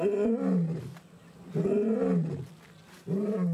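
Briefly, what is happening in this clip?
Adult male lion roaring.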